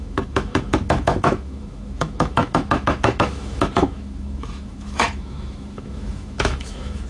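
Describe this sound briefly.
Quick runs of sharp taps and clicks as a piece of cardstock is tapped and flicked over a plastic tub to knock loose embossing powder off the stamped image.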